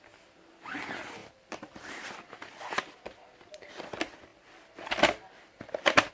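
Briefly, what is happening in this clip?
Handling of VHS tape cases, a plastic clamshell and a cardboard slipcase: scattered clicks and knocks with brief bouts of rustling and scraping as they are picked up and moved about.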